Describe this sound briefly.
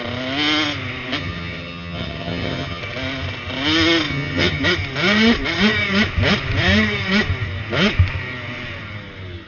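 KTM SX 105 two-stroke motocross bike ridden hard, its engine revving up and down again and again as the throttle opens and closes, heard from the rider's helmet camera. A few sharp knocks from the bike hitting bumps come through.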